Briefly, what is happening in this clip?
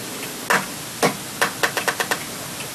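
Miniature longcase clock movement.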